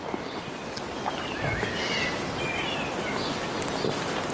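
Outdoor garden ambience with a small bird singing a few short, quick warbling phrases through the middle, over a steady background hiss.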